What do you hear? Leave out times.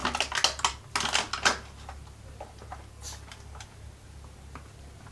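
Pneumatic Lego Technic garbage truck mechanism working, its plastic parts and the cardboard and paper trash it moves giving quick clicking and rattling in two bursts.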